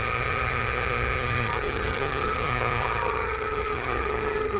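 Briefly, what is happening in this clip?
600cc race motorcycle engine on track: after a brief drop in revs it accelerates hard through the gears, the pitch climbing and dropping back at four quick upshifts, holds at high revs.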